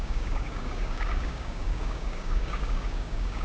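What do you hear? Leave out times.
Canoe being paddled.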